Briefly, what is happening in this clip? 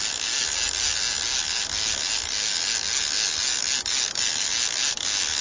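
Fishing reel being cranked to wind line in against a hooked fish, its gears running steadily.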